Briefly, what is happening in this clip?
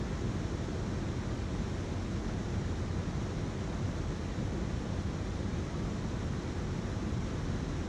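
Water pouring over a small weir into a river pool, an unbroken steady rush.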